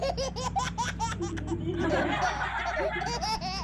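Women laughing: a run of quick, rhythmic ha-ha bursts, then more voices joining in about halfway through.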